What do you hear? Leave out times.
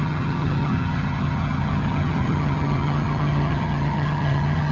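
John Deere 435's two-cylinder, two-stroke GM 2-53 diesel running hard and steady under load, pulling a weight-transfer sled down the track.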